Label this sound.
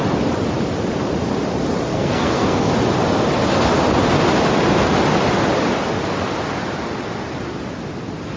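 rushing noise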